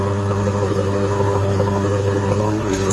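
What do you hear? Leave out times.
JCB backhoe loader's diesel engine running steadily at low throttle. A few sharp metallic knocks sound over it.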